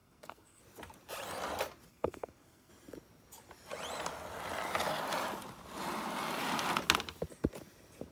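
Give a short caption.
Model train locomotive rattling and clicking on plastic track in short bursts, with sharp clicks between them.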